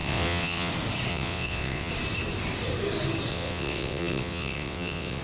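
A small animal chirping over and over, short high chirps about two a second, over a low steady rumble.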